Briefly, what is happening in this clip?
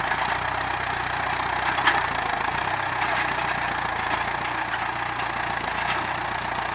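Ford 6610 tractor's four-cylinder diesel engine running steadily while pulling a disc plough through dry, cloddy soil.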